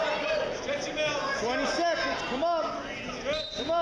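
Shouted wrestling coaching: a man yelling "lock it" over and over in short repeated calls, over the background noise of a gym.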